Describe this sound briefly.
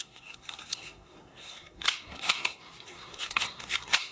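Hard plastic toy pistols being handled: irregular clicks and knocks of plastic parts, with toys clattering against one another on the table.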